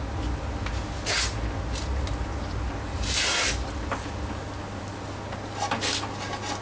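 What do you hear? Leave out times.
Handling noises as an Xbox One's metal-cased optical disc drive is set down into the console chassis: short rubbing and scraping sounds.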